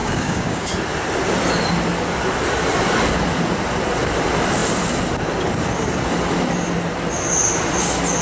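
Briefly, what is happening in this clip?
Passenger train running by on the rails with a steady rumble of wheels and cars.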